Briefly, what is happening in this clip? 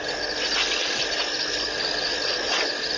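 Night insect chorus.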